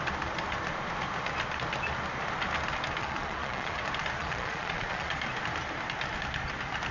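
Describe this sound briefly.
Model freight train of container wagons running past on the layout's track: a steady rumble of wheels and motor.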